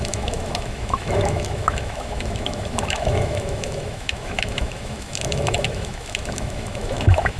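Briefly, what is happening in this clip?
Underwater sound picked up by a submerged action camera: muffled water movement with many scattered sharp clicks and crackles.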